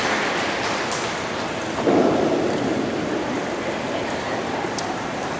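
An even rushing noise, loudest at the start and slowly fading, with a brief lower swell about two seconds in.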